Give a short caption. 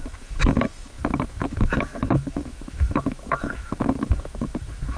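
Footsteps on asphalt with the thuds, rattle and rubbing of a paintball marker and gear carried by a walking player, heard from a head-mounted camera.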